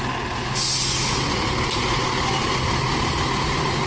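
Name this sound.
truck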